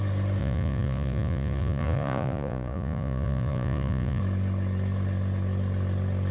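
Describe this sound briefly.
Exhaust of a BMW M135i with a catless downpipe and a tune to about 400 hp, heard from behind the stationary car.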